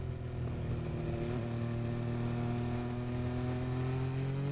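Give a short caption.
MV Agusta Superveloce 800's three-cylinder engine and exhaust under way, rising and falling in pitch as the rider opens and closes the throttle through bends.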